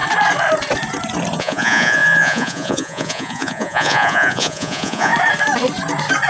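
Chickens clucking faintly: a string of short calls with one longer held call about one and a half seconds in. A couple of faint clicks can also be heard.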